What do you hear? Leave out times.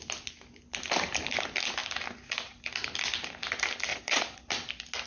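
Crinkly plastic snack wrapper being handled and torn open by hand.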